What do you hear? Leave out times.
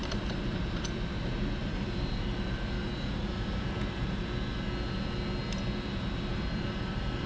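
Steady drone of mechanical-room machinery, like air-handling fans.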